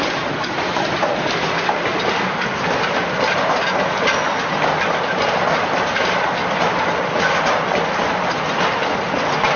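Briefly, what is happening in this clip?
Freight train of double-deck car-transporter wagons rolling past close by: a steady, loud noise of wheels on rails, with dense clicking as the wheels cross the rail joints.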